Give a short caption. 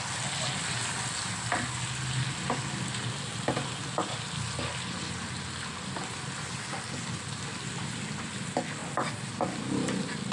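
Chopped onions and cumin seeds sizzling in hot oil as they fry toward brown, stirred with a wooden spatula that scrapes and knocks against the non-stick pan now and then.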